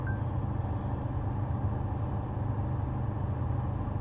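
Steady low hum inside a car cabin, with a faint short blip about a third of a second in.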